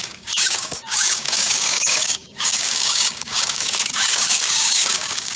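1:16-scale RC rock bouncer 4x4 crawling over creek-bed stones in stop-start bursts, its small electric motor and gears whirring while tyres and chassis scrape and clatter on the rocks.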